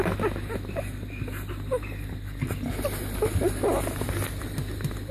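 Nine-day-old beagle puppies nursing from their mother: many short, faint squeaks and grunts with small suckling clicks among them.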